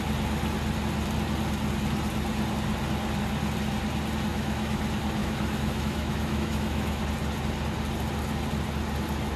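Steady low machine hum, unchanging throughout, with the sizzle of chicken frying in an iron kadai over a coal fire beneath it.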